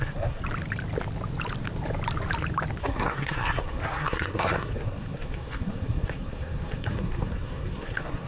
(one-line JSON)
{"title": "Lithuania, Sudeikiai, at the lake", "date": "2013-05-19 13:50:00", "latitude": "55.62", "longitude": "25.68", "altitude": "141", "timezone": "Europe/Vilnius"}